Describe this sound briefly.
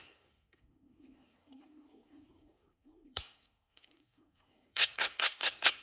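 Stone abrader rubbed along the edge of a heat-treated Flint River chert biface, grinding the platforms before the next strike.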